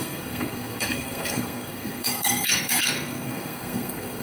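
A steel serving spoon clinking and scraping against a stainless-steel bowl as marinated chicken pieces are scooped and turned over, with a quick run of about five clinks a little past the middle.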